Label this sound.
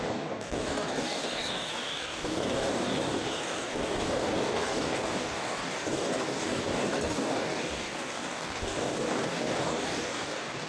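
fireworks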